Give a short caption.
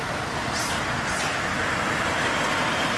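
A car passing close by.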